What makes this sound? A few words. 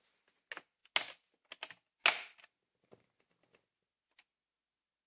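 VHS cassette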